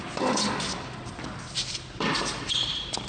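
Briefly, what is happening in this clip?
Tennis racket hits on a serve and the rally that follows.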